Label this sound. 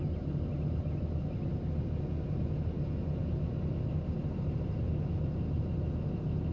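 diesel engine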